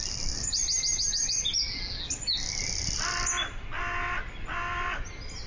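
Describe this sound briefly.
Recorded bird chorus.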